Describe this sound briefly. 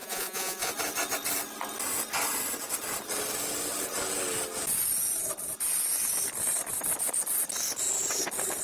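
Hand-held turning tool cutting into a large log spinning on a wood lathe.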